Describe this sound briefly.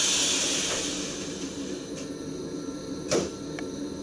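Cab interior of an SGM Sprinter electric train standing at a platform: a steady electrical hum, with sharp clicks and clunks from the driver's desk controls.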